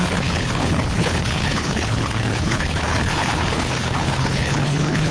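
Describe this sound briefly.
Suzuki SV650 V-twin engine running at speed on a race track, heard through heavy wind rush on an onboard camera microphone.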